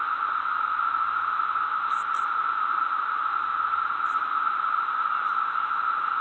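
Steady, even hiss held at one mid pitch, without any change in level.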